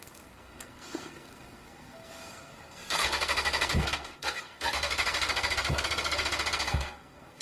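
2015 Yamaha YZF-R1's electric starter cranking the engine in two bursts, the first about two and a half seconds in and the second about four and a half seconds in, with a brief pause between them.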